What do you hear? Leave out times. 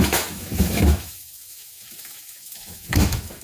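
Dishes and utensils clattering.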